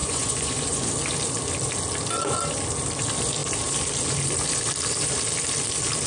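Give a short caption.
Chicken pieces deep-frying in hot oil in a kadhai, a steady sizzle.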